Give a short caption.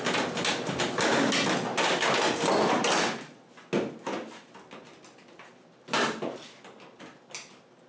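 Hammer driving a chisel into the rusted sheet-metal floor pan of a 1963 Chevy C10 cab, cutting it out: sharp metallic blows in irregular runs.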